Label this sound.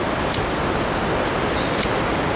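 ferro rod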